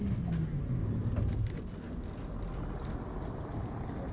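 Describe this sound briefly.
Lisbon line 28 tram running along its street rails, heard on board.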